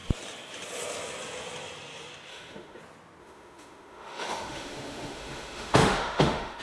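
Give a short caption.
Sliding balcony door being worked.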